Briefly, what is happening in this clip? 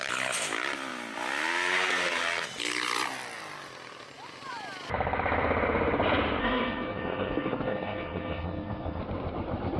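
Dirt bike engines revving up and down in a string of short clips, the pitch rising and falling with each twist of the throttle.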